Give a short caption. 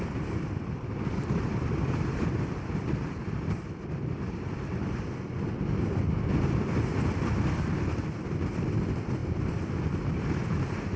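Steady wind rush over the microphone and road noise from a Zero DSR electric motorcycle riding at speed, with no engine note to be heard.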